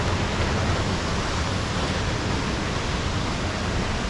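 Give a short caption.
Steady rush of a waterfall: an unbroken wash of falling water that holds an even level throughout.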